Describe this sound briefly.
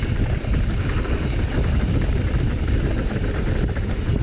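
Mountain bike descending a bike-park trail: steady loud rush of wind over the microphone, with the bike rattling and chattering over rough ground.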